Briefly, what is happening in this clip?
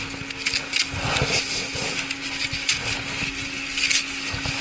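Skis, boots and poles crunching, scraping and clacking on packed snow in many irregular clicks while skiers shuffle at a standstill, over a steady low hum.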